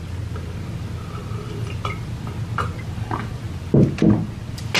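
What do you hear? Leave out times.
Close-up mouth sounds of a man drinking from a glass of water.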